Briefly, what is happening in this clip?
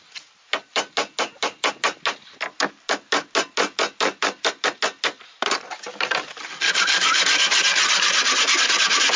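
Hammer driving nails into a wooden beam, in runs of quick blows with short pauses between them.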